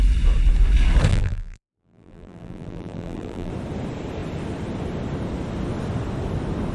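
Wind buffeting the microphone over choppy sea, cutting off abruptly about one and a half seconds in. After a moment of silence, a steady rush of ocean surf fades in and carries on evenly.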